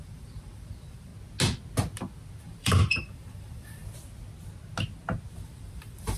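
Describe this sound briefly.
A few scattered clicks and knocks of hands handling equipment.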